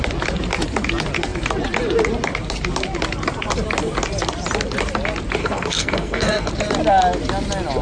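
People talking outdoors over a rapid run of sharp taps, about four or five a second, with a voice calling out clearly near the end.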